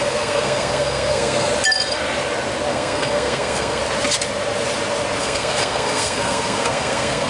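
Clinks of ceramic bowls and metal utensils at a busy noodle stall over a steady hum. One sharp, ringing clink comes about two seconds in, with lighter clicks scattered after it.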